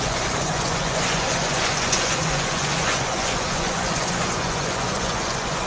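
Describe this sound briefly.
Goat liver pieces frying in ghee and masala in a pan: a steady sizzle with faint crackles, with a faint low hum underneath. The water has cooked off and the liver is frying in the fat it has released.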